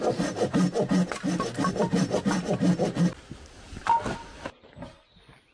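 Hand saw cutting through wood in quick back-and-forth strokes, about four a second, stopping about three seconds in. A single sharp knock with a short ring follows a little later.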